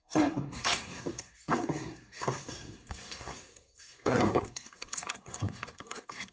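Metal drill-chuck parts and tools clinking and knocking on a wooden workbench, with the loudest knock about four seconds in. It ends in a run of light, rapid clicks as a hex key goes into a drill chuck.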